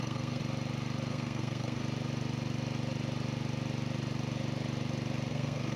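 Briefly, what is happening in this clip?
A small engine running steadily at a constant speed, a low drone with a fast even pulse.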